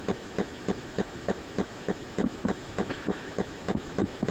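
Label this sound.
stylus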